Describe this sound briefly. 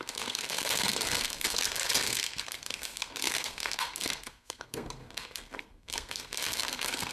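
A plastic chocolate-bar multipack bag being torn open and crinkled by hand, in spells of crackling with short pauses between them.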